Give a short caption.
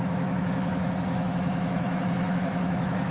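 Heavy diesel engines of an International Harvester Pay Loader 560 wheel loader and a Pay Hauler 350B dump truck working at a loud, steady level.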